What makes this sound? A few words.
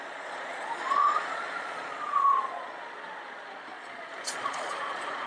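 RC vehicle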